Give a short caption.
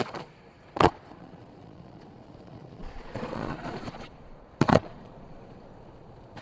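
Skateboard on concrete.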